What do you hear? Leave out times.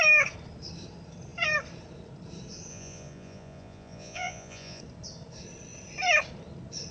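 Tabby cat giving five short meows.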